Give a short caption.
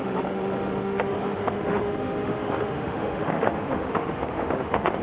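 Interior sound of a 1969 Plymouth Road Runner's bored-out 440 V8 under way through its four-speed manual.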